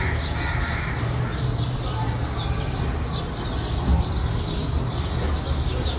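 Small birds chirping over and over, short high calls over a steady low hum.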